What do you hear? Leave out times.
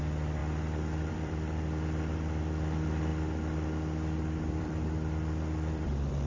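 Airboat engine and air propeller running under way.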